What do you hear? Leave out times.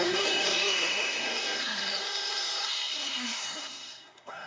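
X-Carve CNC's DeWalt trim-router spindle cutting a frame outline into hard maple with a 1/8 inch bit: a steady high whine over cutting noise.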